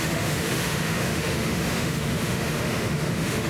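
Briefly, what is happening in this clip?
Bangladesh Railway passenger coaches rolling past at speed: a steady, loud rumble of wheels on the rails.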